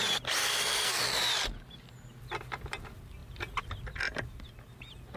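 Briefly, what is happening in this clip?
Electric drill with a 3/8-inch bit boring a hole into a wooden 2x4.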